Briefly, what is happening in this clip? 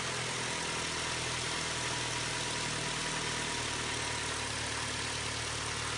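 2012 Ford Escape's 2.5-litre four-cylinder engine idling steadily, cold, just after start-up. The owner traces this engine's tapping-knocking noise to a cracked cylinder block between the cylinders, not to the valve train.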